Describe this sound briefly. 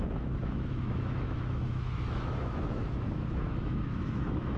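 Motorcycle engine running at a steady cruise, with wind rushing over the action-camera microphone.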